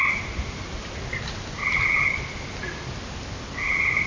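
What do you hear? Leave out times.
Frogs calling at night.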